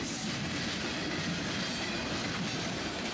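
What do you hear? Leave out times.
Freight train's tank cars and covered hopper cars rolling past close by: a steady, loud rumble and clatter of steel wheels on rail.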